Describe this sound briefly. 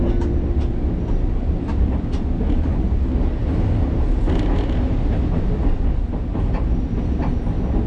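Alishan Forest Railway narrow-gauge train running.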